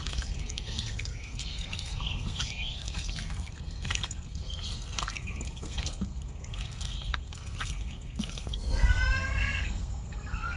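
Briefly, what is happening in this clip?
Wet squelching and smacking of hands kneading raw chicken pieces in an oily, spiced yogurt marinade in a steel bowl.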